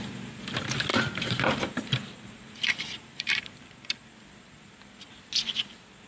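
Scattered light clicks, taps and scrapes of a plastic washing-machine door-lock switch assembly being handled by hand, about a dozen separate knocks with short pauses between.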